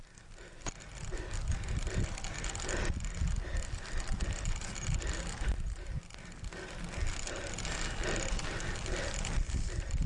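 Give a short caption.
Road bike ridden uphill over rough, patched asphalt: continuous rattling and clicking from the bike and its mount, over a low rumble of tyres on the road.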